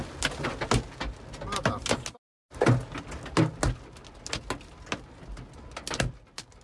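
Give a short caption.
Hailstones the size of cricket balls pounding a car's roof and windshield, heard from inside the cabin as a dense, irregular hammering of hard knocks and thuds.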